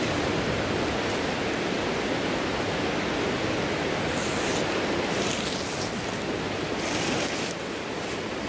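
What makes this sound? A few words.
tent fabric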